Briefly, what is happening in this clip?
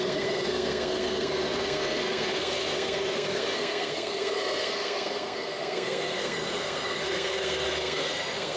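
Mahindra SX90 backhoe loader's diesel engine running under load as it pushes sand.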